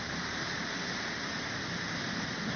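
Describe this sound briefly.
Steady rushing noise of water churning past a fishing boat's hull and wake as it runs at speed.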